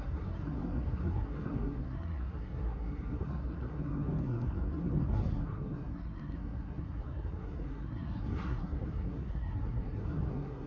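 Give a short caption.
Steady low road rumble inside the cabin of a car driving at speed on an open road, with a few faint clicks here and there.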